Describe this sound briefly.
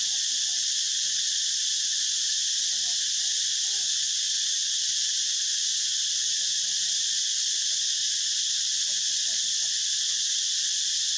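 Steady, high-pitched insect chorus that drones on without a break or change in level.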